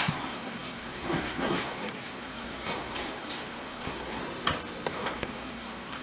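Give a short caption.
Scattered light clicks and plastic knocks.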